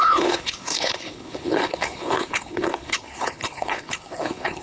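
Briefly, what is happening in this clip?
Close-up chewing and crunching of food in the mouth, a steady run of wet crunches and small clicks.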